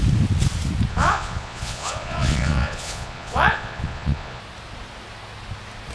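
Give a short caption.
Footsteps and rustling through dry brush and tall grass.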